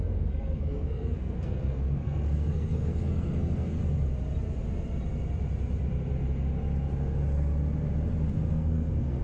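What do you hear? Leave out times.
A Volvo B7TL double-decker bus's rear-mounted six-cylinder diesel running under way, heard from inside the upper deck as a heavy low rumble.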